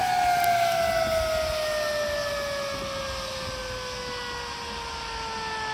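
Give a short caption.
Fire truck's mechanical siren winding down, its pitch falling slowly and steadily, over the low rumble of the truck's engine as it pulls away.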